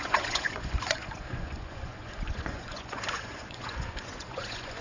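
Shallow seawater sloshing and splashing around a shrimp push net as it is swept through the weed and lifted to the surface, with scattered small splashes and drips over a low rumble.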